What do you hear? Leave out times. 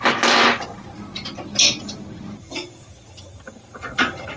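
Irregular clicks, knocks and light rattles from hands handling a small flux-core MIG welder and its parts.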